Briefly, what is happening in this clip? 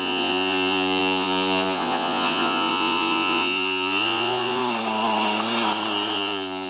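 Small engine of a child's mini motorbike running hard, its revs rising and falling over and over as it is throttled. A steady high-pitched whine runs under the engine note.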